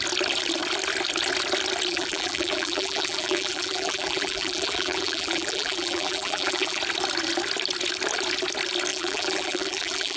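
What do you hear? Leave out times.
Water falling steadily from a spout into a temple water trough (sugwak), a constant splashing trickle with no break.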